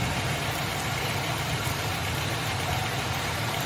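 Steady low rumble with an even hiss above it, engine-like and unchanging throughout.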